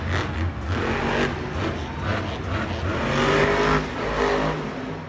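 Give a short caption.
Monster truck's supercharged V8 revving hard, its pitch rising and falling again and again as the truck drives and jumps a dirt ramp, with several sharp bangs along the way.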